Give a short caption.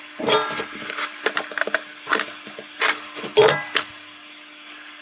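Scattered sharp clicks and taps of a small circuit board and through-hole LEDs being handled and turned over on a desk.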